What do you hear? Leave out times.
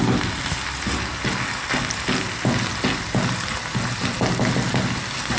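Chopped onion and crushed garlic frying slowly in oil in a steel frying pan, a gentle sizzle, with a wooden spatula scraping and knocking against the pan in short irregular strokes as it stirs.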